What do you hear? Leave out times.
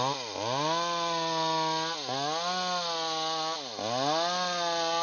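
VTS MS 381 two-stroke chainsaw ripping an acacia log lengthwise, the engine at high revs under load.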